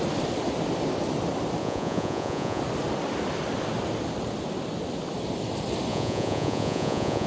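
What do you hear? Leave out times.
Ocean surf breaking and washing up over a shore of coral rubble and rocks. It is a continuous rush that swells each time a wave comes in.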